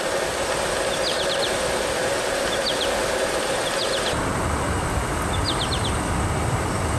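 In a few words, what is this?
chirping animal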